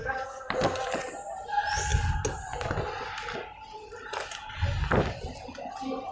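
Thin coloured plastic sheets rustling as they are lifted off glass beakers and laid down on a table, with a few light knocks and taps; the loudest is a soft thump about five seconds in.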